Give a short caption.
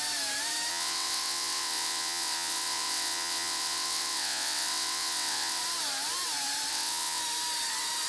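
Cinewhoop FPV drone's motors and ducted propellers buzzing in flight, a steady high whine whose pitch dips and rises briefly a few times as the throttle changes.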